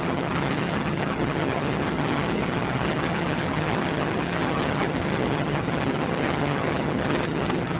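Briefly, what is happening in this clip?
Wind rushing over the microphone mixed with the steady running of a Bajaj Pulsar 220's single-cylinder engine while the motorcycle cruises at steady speed. The sound is loud and even throughout, with no revving or gear changes standing out.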